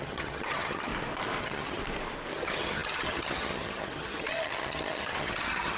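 Ice hockey play: skates scraping the ice and irregular sharp clacks of sticks and puck.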